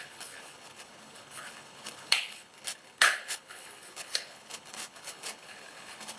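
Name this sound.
cosmetic tube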